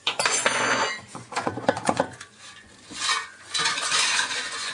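Metal serving tongs clinking and scraping against an air fryer's nonstick basket and a plate as fries are moved onto the plate, in repeated bursts of clatter.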